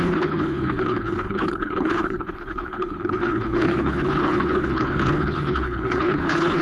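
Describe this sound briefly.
250 cc quad ATV engine running hard, very loud and close, its pitch rising and falling as the throttle is opened and eased.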